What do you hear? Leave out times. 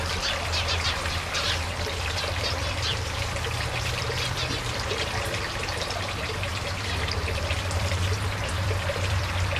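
Steady trickling of water over a low, even rumble, with no call from the sparrowhawk.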